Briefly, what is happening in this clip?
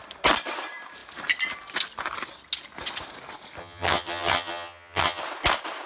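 Rapid pistol fire on a USPSA practical shooting stage: fast strings of shots with brief pauses between positions.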